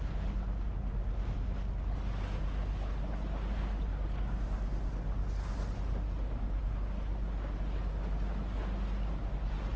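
A boat's engine running steadily under way, with water washing along the hull and wind buffeting the microphone.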